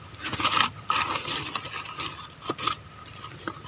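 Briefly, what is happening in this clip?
Dry palm fronds and leaf litter crunching and rustling under a hand, with scattered crackles.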